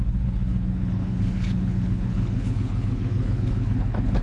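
Chevy 305 V8 in an '87 C10 pickup idling steadily, heard from inside the cab. A few light clicks near the end.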